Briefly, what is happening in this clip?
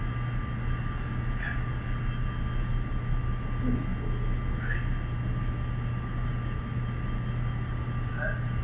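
Playback over room speakers of the Apollo 8 onboard tape recording: a steady hum and hiss with a thin high tone, broken by a few brief, faint fragments of astronauts' voices.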